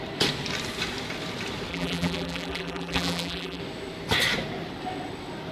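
Automatic shrink wrapping machine running with a steady mechanical noise, broken by several sharp clacks, the loudest about four seconds in.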